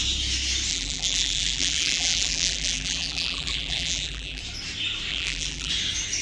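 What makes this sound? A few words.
budgerigar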